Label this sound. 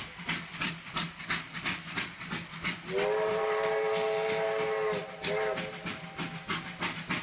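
steam locomotive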